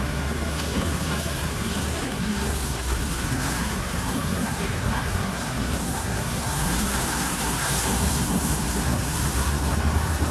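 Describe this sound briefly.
Compact tractor engine running steadily while its front rotary brush sweeps snow.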